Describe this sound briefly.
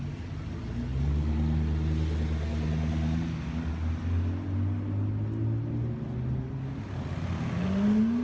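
Red Jaguar F-Type sports car's engine running and revving through the gears as it pulls away, its pitch rising and falling repeatedly.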